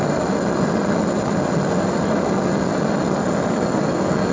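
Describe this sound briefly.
Home-built Tesla-style pulse detonation engine, water-jacketed and fed LPG and compressed air, running continuously in resonance. It makes a loud, steady noise with a thin high whistle held over it.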